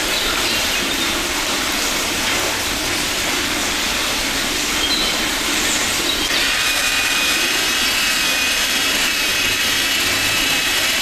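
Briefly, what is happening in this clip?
Small battery-powered toy electric drill whirring with a high, steady whine as it drives a screw into a plastic toy wheel.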